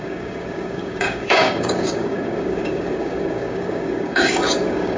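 A metal spoon scooping sticky rice from a stainless steel pot into a ceramic bowl, knocking against the pot and bowl. There is a sharp clink about one and a half seconds in and another about four seconds in.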